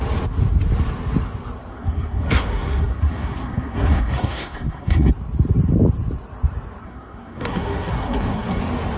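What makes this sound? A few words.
die grinder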